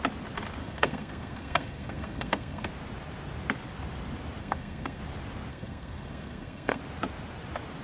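Steady low hum with small sharp clicks and ticks scattered irregularly through it, roughly two a second.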